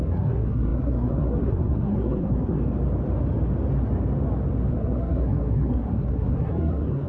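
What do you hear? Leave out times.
Busy city street ambience: many passers-by talking over a steady low rumble of traffic.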